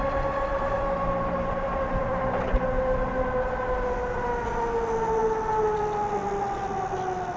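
Electric bike motor whining while riding, holding a steady pitch and then slowly falling in pitch over the last few seconds as the bike slows, with wind rumble underneath.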